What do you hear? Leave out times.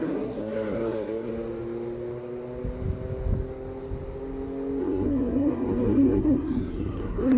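A classic rally car's engine revving hard on a tarmac special stage, echoing off the rock faces of the gorge.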